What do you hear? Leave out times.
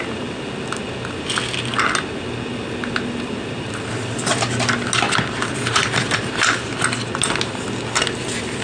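Handling of a clear plastic waterproof phone pouch and its braided lanyard.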